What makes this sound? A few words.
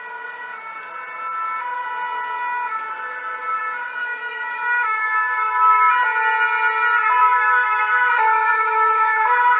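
siren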